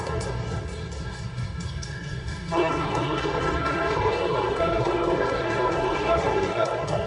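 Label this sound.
train horn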